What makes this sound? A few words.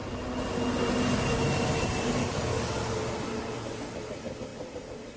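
freight train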